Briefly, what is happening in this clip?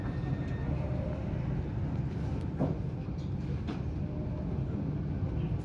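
Inside a GVB Amsterdam Metropolis M5/M6 metro train standing at a station platform: a steady low rumble from the train's running equipment.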